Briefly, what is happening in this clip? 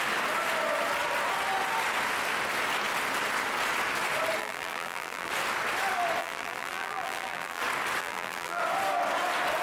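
Theatre audience applauding a ballet dancer's bow, with voices calling out over the clapping.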